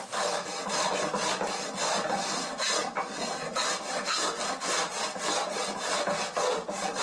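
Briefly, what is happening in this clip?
Wooden rebate plane (Simshobel) cutting a rebate along the edge of a board: quick, rasping, repeated short strokes.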